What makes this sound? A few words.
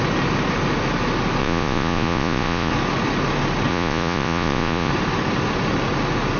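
street traffic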